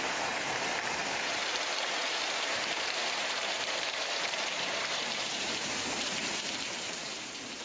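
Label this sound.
rain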